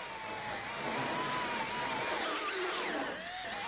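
Makita cordless drill spinning a small round burr, grinding a pinhole knot out of a paint-grade wood door stile. The motor's whine wavers and dips in pitch around three seconds in before climbing back.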